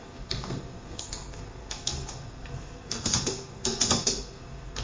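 Computer keyboard keystrokes in short, irregular bursts: a handful of key presses at a time with pauses between.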